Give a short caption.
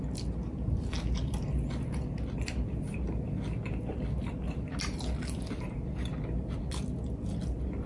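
Close-miked chewing and biting of a cheeseburger and steak fries: many small wet mouth clicks and soft crunches over a low steady hum.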